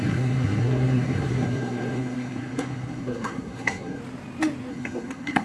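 A metal spoon clicking against a stainless steel bowl several times in the second half, sharp separate clicks over a steady low hum.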